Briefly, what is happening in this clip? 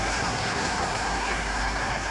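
Mack front-loader garbage truck.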